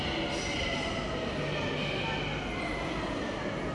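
Suburban train coming into an underground station: a steady rail rumble echoing under the roof, with a whine that falls slowly in pitch as the train slows.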